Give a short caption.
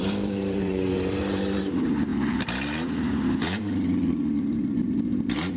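Rally car engine revving hard, its pitch climbing and dropping again and again through gear changes.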